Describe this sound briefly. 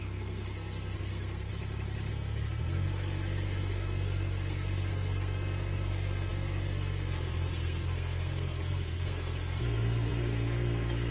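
Engine of a Skylift Mini-Derrick tracked digger derrick running steadily as the machine creeps on its tracks at slow travel speed.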